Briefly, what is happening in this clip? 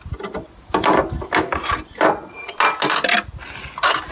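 Bricklaying handwork: a steel trowel scraping and tapping on bricks and mortar, and a spirit level set against the brickwork. Heard as scattered scrapes, clicks and knocks with quiet pauses in between.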